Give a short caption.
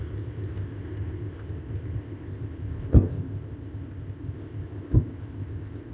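Thick batter with shredded chicken simmering in a kadhai and being stirred with a spatula: a wet bubbling and squishing over a steady low hum.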